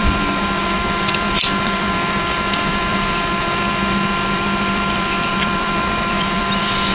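Steady electrical hum throughout, under a quiet hit from a small glass hand pipe. A lighter clicks sharply once about a second in, and a faint breathy exhale of smoke comes near the end.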